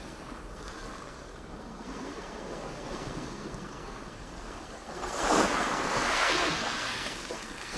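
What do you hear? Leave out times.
Sea waves washing and breaking: a rush of water that swells and fades.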